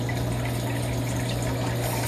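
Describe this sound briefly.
Aquarium running: a steady trickle and splash of circulating water over a steady low hum.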